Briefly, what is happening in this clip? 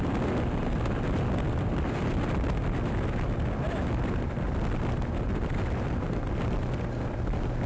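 1959 Johnson 35 hp two-stroke outboard motor running at speed, driving a wooden speedboat, with wind on the microphone and water rushing along the hull.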